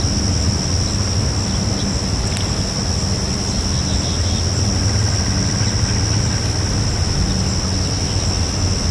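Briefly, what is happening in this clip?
A steady high-pitched insect drone over a low background rumble.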